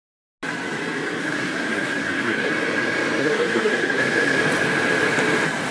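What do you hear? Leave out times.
Airflow rushing over the canopy of a Glasflügel Mosquito 303 sailplane in flight, heard inside the cockpit.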